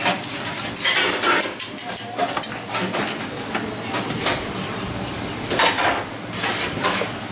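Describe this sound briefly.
Metal spatula scraping and clicking against a hot flat steel dosa griddle as toppings are spread and mashed over dosas, with the dosas sizzling and a steady low hum underneath.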